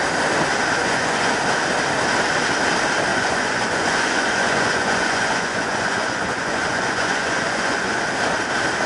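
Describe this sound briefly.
Steady rush of wind over the microphone with road and engine noise from a 2003 Yamaha YZF600R Thundercat sportbike cruising at motorway speed.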